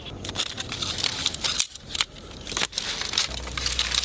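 Dry sticks and twigs being handled and worked by hand, giving a dense, irregular crackling and scraping of wood. A low rumble comes in near the end.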